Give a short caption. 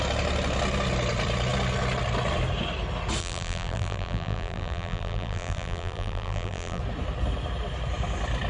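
MAN TGS 8x8 trial truck's diesel engine running under load as the truck climbs a steep dirt slope.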